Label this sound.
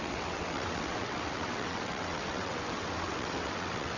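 waterfall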